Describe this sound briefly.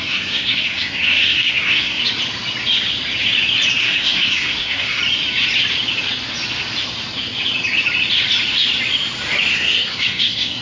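Birds chirping and twittering busily.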